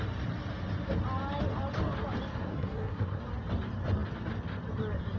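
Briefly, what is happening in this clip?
Miniature railway coach running along its track, heard from on board: a steady rumble from the wheels and running gear, with constant rapid clicking and rattling of the carriage.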